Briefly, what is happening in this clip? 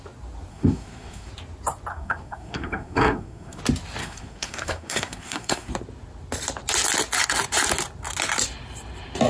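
Crinkling and rustling of a plastic LEGO Minifigures blind bag being handled and torn open.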